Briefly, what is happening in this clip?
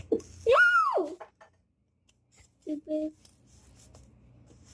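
Slime being poked, pressed and squeezed by hand, giving irregular sharp clicks and pops over a faint steady low hum.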